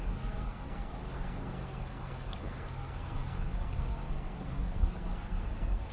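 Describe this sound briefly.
Fly reel's click-pawl drag buzzing in a rapid run of clicks as a hooked trout pulls line off. The buzz comes in several separate runs.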